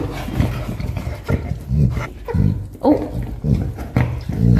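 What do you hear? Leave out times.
A dog chewing a squeaky toy, the squeaker going off in short squeaks over and over.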